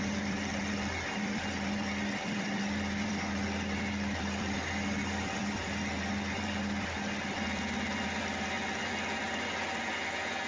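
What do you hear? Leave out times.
Milling machine running steadily while cutting a small boss down to diameter. A low hum under the steady whir drops out briefly several times.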